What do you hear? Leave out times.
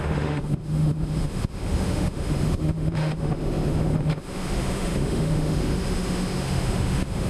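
DJI Phantom quadcopter's motors and propellers humming steadily, heard from the camera mounted on the drone itself.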